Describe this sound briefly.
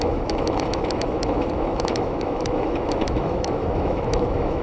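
Ride noise from a Giant Iguana mountain bike on a paved road: a steady rolling hum from the tyres and rushing air, with frequent small clicks and rattles from the bike. It grows slightly louder as the speed picks up.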